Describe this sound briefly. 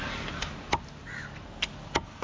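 A large knife chopping through a tilapia onto a wooden block.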